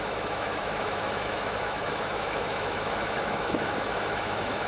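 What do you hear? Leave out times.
Kubota KL270 tractor's diesel engine running steadily under load while it drives a Kobashi levee-plastering machine that shapes the paddy-field levee.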